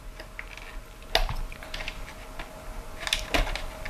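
Light plastic clicks and taps as the plastic knobs are worked off the front of a car radio, with a couple of sharper clicks about one and a half seconds in and again near the end.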